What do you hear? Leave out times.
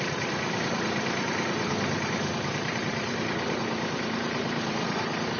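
Mitsubishi compact tractor's diesel engine running steadily, heard from the driver's seat.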